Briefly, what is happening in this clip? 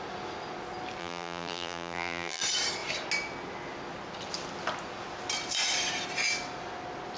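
A metal ladle clinking and scraping against a stainless steel saucepan and plates in three short bursts, as pan juices are scooped out and spooned over the meat.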